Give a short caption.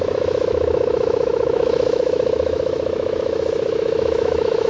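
Steady droning hum of a sendaren, the mica-strip hummer bow on a large Javanese kite, vibrating in the wind as the kite flies. It holds one steady low note, swelling and easing a little in loudness.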